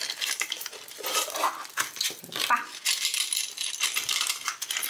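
A small plastic bag of diamond-painting tools being handled and opened: thin plastic crinkling while small hard plastic pieces inside click and clink against each other in quick, irregular taps.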